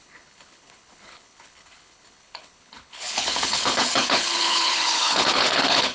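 Cordless drill driving a screw into soft wood, without a pilot hole, to fasten a wooden loom frame: the motor whines for about three seconds, sagging in pitch midway as the screw bites, with a fast rattle before it stops. Faint taps of handling come before it.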